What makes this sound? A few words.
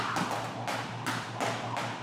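jump rope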